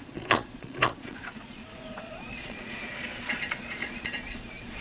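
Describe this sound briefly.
Knife chopping walnut kernels on a wooden cutting board.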